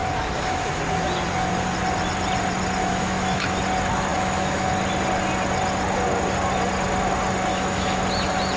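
C57 steam locomotive standing at a station platform, giving off a steady whine and a low hum that comes in about a second in. A few sharp clicks and faint high chirps sound over it.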